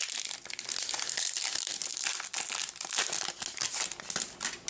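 Foil wrapper of a Yu-Gi-Oh! booster pack crinkling as it is torn open by hand: a dense run of sharp crackles that thins out near the end.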